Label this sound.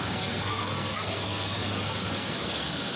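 ambient noise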